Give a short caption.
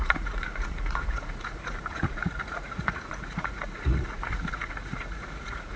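Horses wading up a river, hooves splashing and knocking irregularly in the water, over a steady high hiss of background noise.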